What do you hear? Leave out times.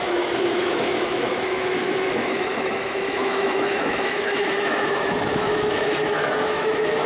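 JR East E233-3000 series electric train departing and accelerating past, its traction motors whining in a tone that climbs slowly in pitch, over the rattle of wheels on rail joints and short high squeals.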